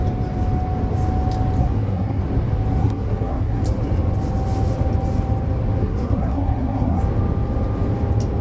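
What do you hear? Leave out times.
Interior noise of the Shanghai maglev train accelerating from about 180 to 250 km/h: a steady low rumble and rush, with a faint tone that rises slowly in pitch as the speed builds.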